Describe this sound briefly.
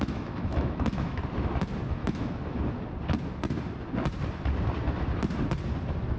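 Aerial firework shells bursting in a dense, continuous barrage: many sharp bangs in quick succession over an unbroken low din of explosions.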